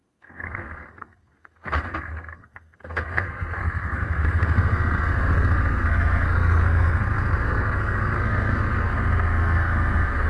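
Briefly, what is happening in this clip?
Predator 212cc single-cylinder four-stroke inboard engine starting: a few faint clicks and two short bursts of cranking.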